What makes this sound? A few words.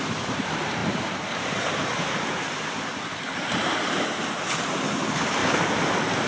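wind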